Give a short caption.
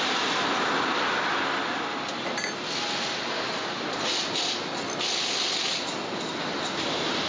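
Assembly-line factory noise with a cordless power driver running in short bursts as bolts are driven into a tractor's engine and transmission.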